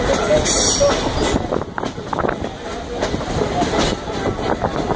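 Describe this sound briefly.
Passenger train rolling along the track, heard from on board: a steady rumble of the wheels on the rails with irregular clicks and knocks.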